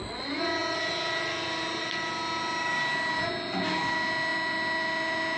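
An electric motor on a CNC press brake winds up over about a second into a steady machine whine of several pitched tones, wavering briefly about three and a half seconds in.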